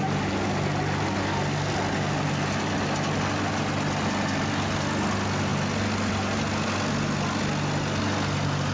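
A large vehicle engine idling steadily, a deep, even hum.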